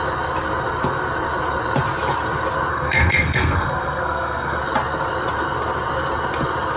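Wooden spatula stirring rice in sugar syrup in a steel pot, over a steady hiss; about three seconds in the spatula knocks sharply against the pot three times in quick succession.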